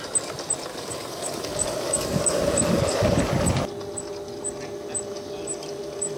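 A garden-railway model diesel locomotive and its wagon running along the track, with a rumble of motor and wheels that grows louder as the train passes close by. About halfway through, a sudden cut brings a quieter, steady motor hum. Faint regular high ticks sound throughout.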